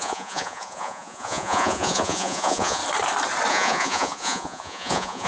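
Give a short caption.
Plastic tarp rustling and crinkling as it is handled, with scattered knocks and clatter.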